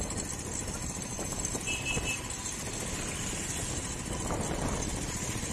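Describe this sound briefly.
Road traffic noise heard from a moving vehicle: engines and a dense low rumble.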